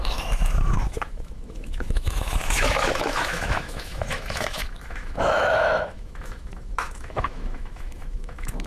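Close-miked biting and chewing: irregular crunching with wet mouth noises, thickest a few seconds in.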